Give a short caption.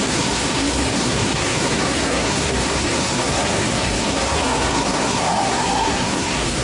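Waterfall's falling water, a steady loud rushing.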